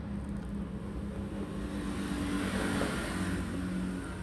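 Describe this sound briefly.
Background traffic.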